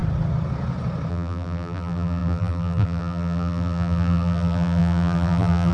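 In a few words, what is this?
engine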